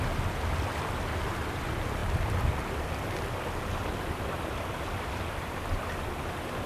Valley Centre Dr, Scarborough, ON, Canada - Rouge River, Finch Meander
River bend with rapids, occasional traffic on distant metal bridge.
Ontario, Canada